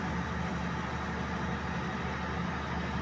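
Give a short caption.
Perkins 2306 diesel generator set running under electrical load at constant speed: a loud, even engine drone that holds steady in pitch and level throughout.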